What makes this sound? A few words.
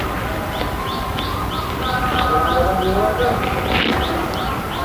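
bird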